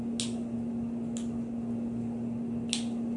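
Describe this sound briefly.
Steady electrical hum, a low constant tone, running through a newly connected V800 sound card and condenser microphone chain.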